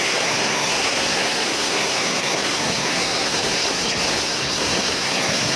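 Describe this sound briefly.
Dry-coffee huller, belt-driven by a small petrol engine, running steadily while it hulls dried coffee and discharges the green beans. It makes an even, loud hiss-like noise without a change throughout.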